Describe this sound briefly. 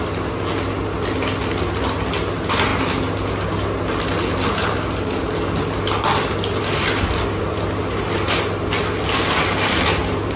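Graphics card packaging being cut open and handled: scattered rustles and scrapes.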